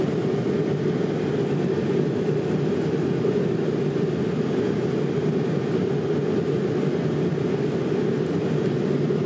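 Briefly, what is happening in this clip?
Steady drone inside the cabin of an Airbus A220 during the climb after takeoff: its Pratt & Whitney PW1500G geared turbofans and the rushing air blend into an even, deep rumble that holds one level throughout.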